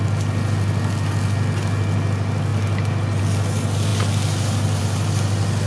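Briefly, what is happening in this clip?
A steady low mechanical hum runs under faint crackles from the charcoal embers beneath the grilling carp.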